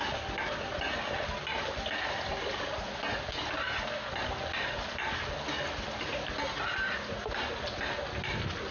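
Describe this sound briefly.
Chopped onion and ginger frying in oil in a stainless-steel pan, sizzling steadily, while a spatula stirs and scrapes against the pan with frequent small clicks and taps.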